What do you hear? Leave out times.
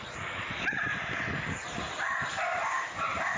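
Dachshund barking.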